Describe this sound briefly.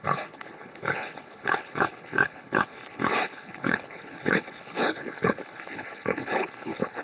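Pigs grunting as they come home, a Tamworth sow with her Tamworth x Large Black piglets.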